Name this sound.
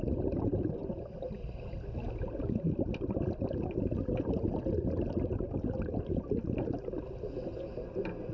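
underwater water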